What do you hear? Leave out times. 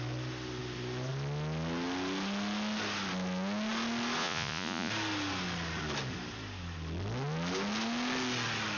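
Lifted Toyota Tacoma's engine revving under load as the truck crawls up a rock ledge.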